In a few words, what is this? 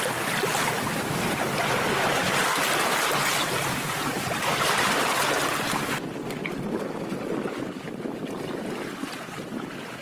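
waves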